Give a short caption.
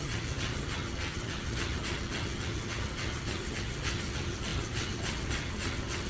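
Bhastrika (bellows breath).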